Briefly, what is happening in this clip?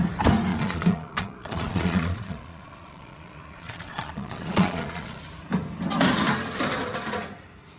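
Scrap metal clattering and scraping as pieces are thrown and dragged onto a wooden-decked trailer, in about six loud bursts, over a steady engine rumble.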